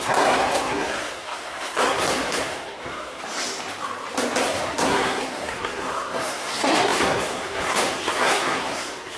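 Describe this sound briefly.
Kickboxing sparring: irregular thuds and slaps of punches and kicks landing on boxing gloves and a covering guard, echoing in a large hall.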